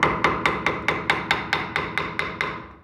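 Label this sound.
chisel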